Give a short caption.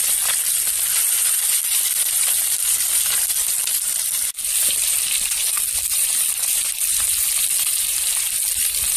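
Chicken pieces frying in hot oil in a wok, a steady sizzle.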